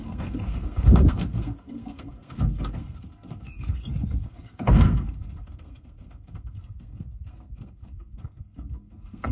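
Racing pigeons cooing in the loft, with two loud knocks of handling about a second and a half and five seconds in, and a run of fine clicks later on.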